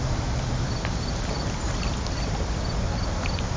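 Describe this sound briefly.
Outdoor ambience of a steady low rumble and hiss.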